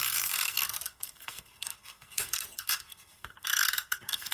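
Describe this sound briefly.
Pieces of cardstock being handled and slid against each other and across a wooden desk: irregular bursts of paper scraping and rustling.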